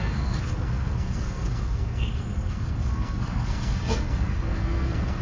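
Steady low rumble of street traffic and running vehicle engines. A few sharp knocks cut through it, the first from a cleaver chopping on a wooden chopping board near the start.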